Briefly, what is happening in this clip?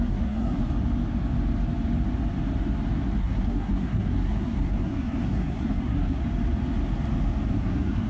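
Road sweeper truck's vacuum system running steadily at a constant level, pulling air through the hand-held suction hose and nozzle.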